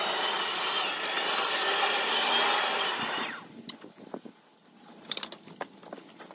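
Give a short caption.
Electric lawn mower running steadily as it cuts grass.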